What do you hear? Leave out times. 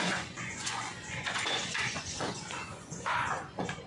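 Irregular knocks and clanks from climbing a step ladder and handling a stainless steel water tank.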